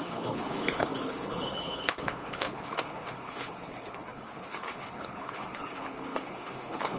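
Plastic boxes and packets of fishing hooks being handled: scattered light clicks and rustles over a steady low hum.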